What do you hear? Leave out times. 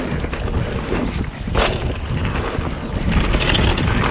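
Mountain bike riding fast down a dirt trail: tyres rumbling over the ground, the bike rattling over bumps, and wind buffeting the microphone.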